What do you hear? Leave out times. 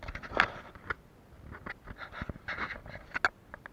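Handling noises.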